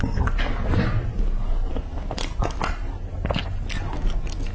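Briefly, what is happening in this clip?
Close-miked biting and chewing of flaky sesame-topped pastry cakes, with many sharp crackles from the flaky crust as it breaks and is pulled apart.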